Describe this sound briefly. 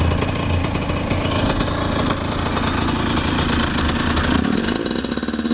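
Yamaha YZ85 two-stroke dirt bike engine running steadily.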